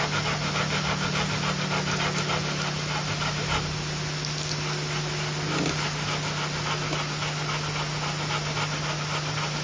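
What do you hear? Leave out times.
Flat-coated retriever mother panting steadily as she lies nursing her three-day-old puppies, over a low steady hum. A few faint clicks break in.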